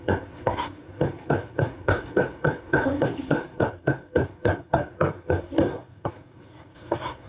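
Cleaver mincing shallots on a thick wooden chopping block: quick, even chops at about four a second, stopping about five and a half seconds in, with a few light knocks after.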